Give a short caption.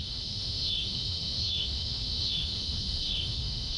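Loud, steady insect chorus, shrill and continuous.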